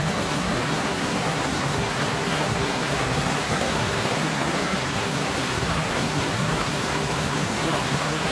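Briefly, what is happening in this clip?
A river in flood pouring over a concrete dam spillway: a steady rush of falling white water.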